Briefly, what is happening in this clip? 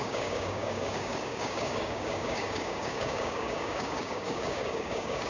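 Long rake of Indian Railways ICF sleeper coaches passing at speed: a steady rumble with the continuous clatter of wheels over rail joints.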